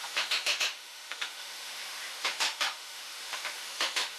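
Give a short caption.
A hammer tapping on wood in quick runs of sharp knocks, driving the mortise-and-tenon joints of a pine frame together. A steady hiss lies underneath.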